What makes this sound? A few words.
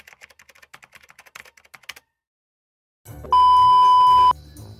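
keyboard and test tone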